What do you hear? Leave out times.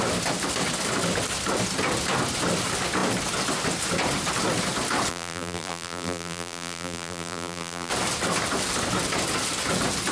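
Graphite pencil scratching on paper in short, irregular strokes, with frequent sharp little ticks as the lead meets the sheet.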